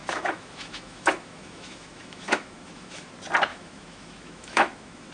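Pages of a large hardcover book being turned one after another: five short paper swishes, about one a second.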